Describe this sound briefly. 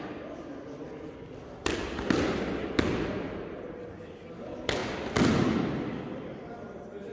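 Training swords striking shields and armour in sword-and-shield sparring.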